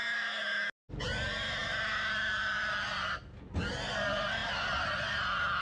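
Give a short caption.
A large, fat domestic pig screaming in long, loud squeals, one after another with short breaks for breath, in distress at being restrained and forced back onto a truck.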